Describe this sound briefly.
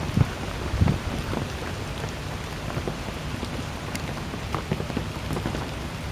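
Steady rain falling on standing floodwater, with many small sharp drop ticks.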